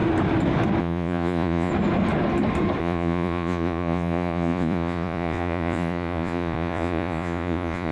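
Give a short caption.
Merseyrail electric multiple unit pulling away, its traction motors whining in several tones that rise steadily in pitch as it accelerates, with wheels clacking over the rail joints.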